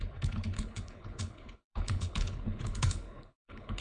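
Computer keyboard typing: runs of quick keystroke clicks, broken by a few brief silent gaps.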